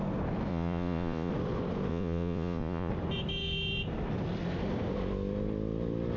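Motorcycle engine running on the road. A vehicle horn honks once, briefly, about three seconds in, and the engine pitch rises near the end as it accelerates.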